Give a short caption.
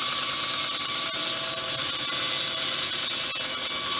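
Bandsaw running with its blade cutting through a wooden pen blank.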